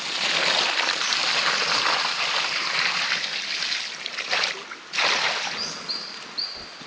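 Water being poured onto a campfire that is still hot underneath, a steady splashing hiss. It breaks off briefly about four and a half seconds in, comes back, and then tapers away.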